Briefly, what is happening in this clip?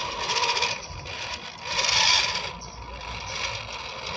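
Homemade RC Jeep Rubicon crawler's electric motor and geared drivetrain running in uneven spurts as it crawls, with scraping over the track.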